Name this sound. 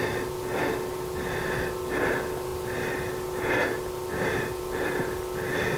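breathing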